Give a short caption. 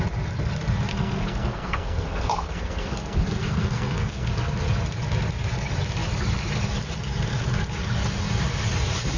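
Fish belly frying in hot oil in a wok: a steady, loud sizzle, with a few light knocks and scrapes of a metal ladle and spatula against the pan, over a steady low rumble.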